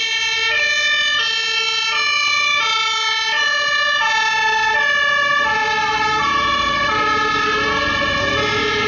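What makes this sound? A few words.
siren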